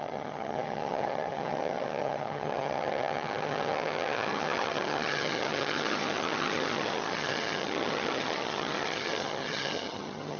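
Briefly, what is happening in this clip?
Tokyo Metro 9000-series electric train passing over a level crossing.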